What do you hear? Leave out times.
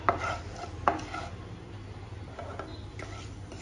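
Wooden spatula stirring chana dal and urad dal in oil in a non-stick kadai.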